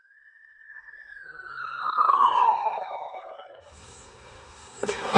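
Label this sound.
siren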